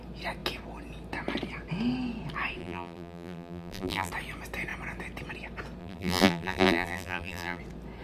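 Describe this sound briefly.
Close-up mouth sounds, wet clicks and chewing-like smacks, scattered through, with a few short stretches of quiet muttered or whispered voice.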